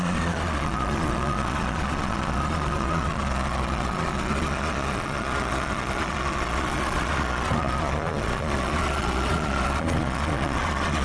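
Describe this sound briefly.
Caterpillar 950F wheel loader's diesel engine running steadily at low revs as the loader creeps down a truck's loading ramps.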